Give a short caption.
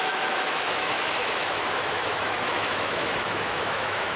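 Level-crossing barrier booms lifting.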